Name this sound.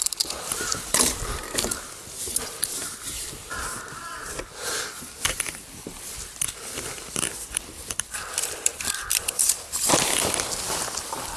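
crow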